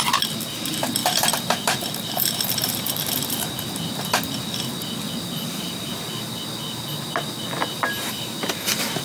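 Handling clatter of cookware: a few sharp clicks as the pot lid comes off and is set down, then light tapping and patter as marshmallows, chocolate chips and coffee beans are tipped from a glass bowl into the baking pan, and a sharp clink about six and a half seconds in as the glass bowl is set down. Crickets chirp steadily in the background.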